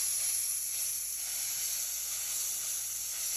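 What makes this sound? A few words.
steamer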